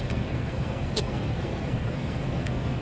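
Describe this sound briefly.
A steady low hum with background noise.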